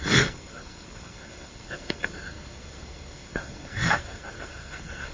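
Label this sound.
room tone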